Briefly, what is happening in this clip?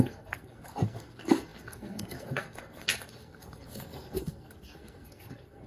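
Two dogs eating salad of shredded lettuce, boiled egg and radish off plates: irregular crunching, chewing and licking, with sharp louder crunches now and then.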